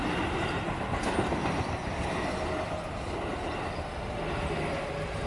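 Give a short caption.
Japanese level-crossing warning bell ringing steadily.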